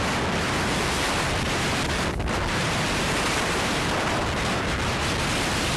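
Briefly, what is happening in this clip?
Heavy surf breaking into a narrow rocky inlet, loud and steady, with strong wind buffeting the microphone.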